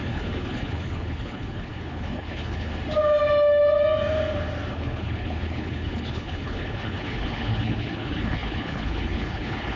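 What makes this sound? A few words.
train horn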